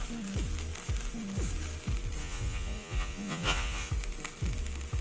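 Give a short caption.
Sliced onion, garlic and ginger sizzling in a stainless steel frying pan, stirred with a utensil that scrapes and clicks against the pan.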